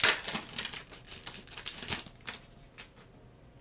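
A Pokémon Brilliant Stars booster pack's foil wrapper crinkling as its stack of trading cards is pulled out, then the cards slid and flicked through by hand in quick light snaps. It thins out and fades about three seconds in.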